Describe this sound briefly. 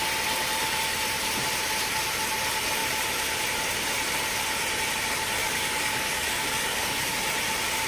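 Band sawmill running between cuts, its motor and band blade turning freely without cutting wood.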